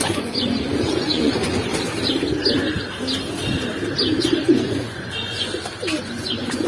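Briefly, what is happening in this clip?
Domestic pigeons cooing, repeated low warbling coos.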